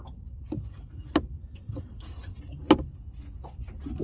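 Irregular knocks and clicks on a small boat over a low steady rumble, with two sharper knocks about one and two and a half seconds in.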